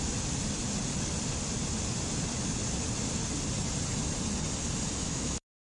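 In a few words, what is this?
stream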